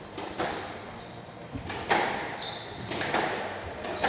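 Squash rally: the ball smacked by rackets and off the court walls in a series of sharp, echoing cracks about a second apart, with short high squeaks of shoes on the wooden court floor.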